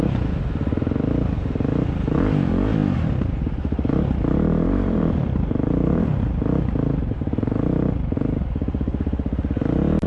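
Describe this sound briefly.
Husqvarna FC350 single-cylinder four-stroke motocross bike engine revving up and down as it is ridden, with some clatter.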